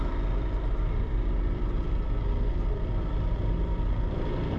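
Mercury 135 Optimax outboard, a V6 two-stroke, running steadily.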